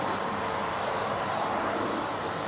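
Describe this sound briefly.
Outdoor ambience dominated by a distant engine drone.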